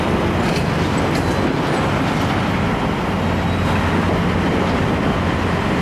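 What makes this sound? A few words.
port machinery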